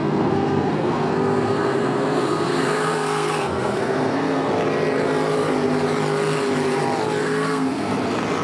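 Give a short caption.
Sprint car V8 engines on a dirt oval.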